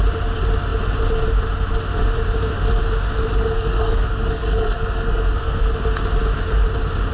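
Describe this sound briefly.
A vehicle's engine running steadily, with a constant low rumble and a steady hum, as on the move during a ride.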